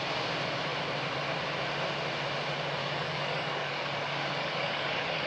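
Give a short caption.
Steady rushing noise of jet airliner engines at an airport.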